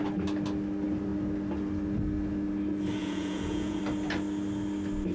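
Electric railcar standing still, its onboard equipment giving a steady electrical hum, with a few light clicks and knocks. About two and a half seconds in, a steady high hiss joins the hum.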